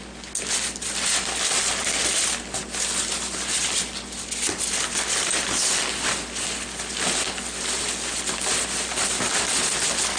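Fabric stuff sack rustling and crinkling as its drawstring is worked open and clothing is pulled out of it, in short irregular bursts of handling noise.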